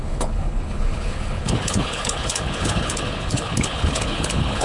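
Ratchet straps being cranked tight on a motorcycle's front wheel, with rapid clicking at about four to five clicks a second from about one and a half seconds in, over a steady low hum.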